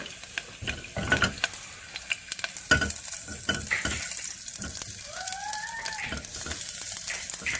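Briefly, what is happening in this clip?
Chopped garlic sizzling as it fries in hot oil in a saucepan, stirred with a silicone spatula that scrapes and knocks against the pot.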